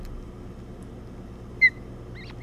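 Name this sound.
osprey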